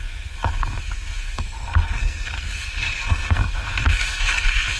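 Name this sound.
skis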